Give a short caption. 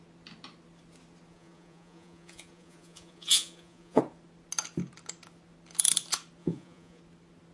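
Small handling clicks, knocks and metallic scrapes as a brass needle-valve seat with a fibre washer is screwed by hand into a Villiers S10 carburettor body and the body is turned over.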